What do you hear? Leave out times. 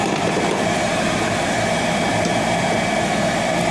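Steady whirring hum of a kitchen fan over a pot of broth simmering on the stove.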